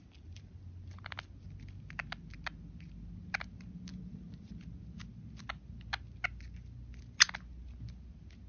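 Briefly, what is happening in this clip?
Budgerigar pecking and scrabbling at a finger on a plastic TV remote: scattered sharp clicks and taps of beak and claws.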